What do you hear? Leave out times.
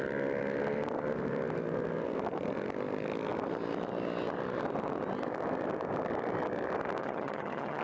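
Racing quad engine running hard at speed.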